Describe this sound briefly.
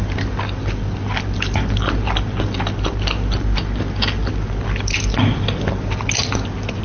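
A person eating close to the microphone: irregular bites and wet chewing, with many short crackly clicks, over a steady low hum.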